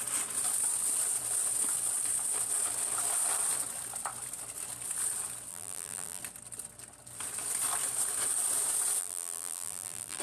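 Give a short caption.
Clear plastic bags full of empty plastic lip gloss tubes being handled and shaken, the bags crinkling and the tubes clattering against each other inside.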